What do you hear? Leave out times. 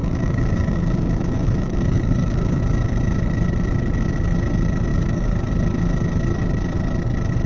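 Helicopter engine and rotor noise heard inside the cabin: a loud, steady drone with several constant high tones over it.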